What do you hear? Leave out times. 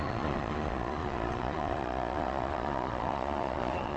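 Jubilee line 1996-stock Underground train heard from inside the carriage, running with a steady rumble while its traction motor whine falls steadily in pitch as the train slows down.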